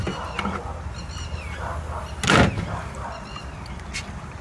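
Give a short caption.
Kitchen knife knocking on a plastic cutting board while pickled mustard greens are cut and handled.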